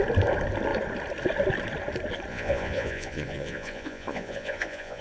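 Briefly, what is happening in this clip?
Muffled underwater water noise heard through a submerged camera: a steady swirling, gurgling wash.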